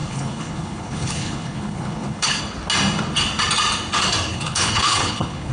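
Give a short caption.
Washing by hand at a kitchen sink: water splashing and dripping, with scattered knocks and clinks.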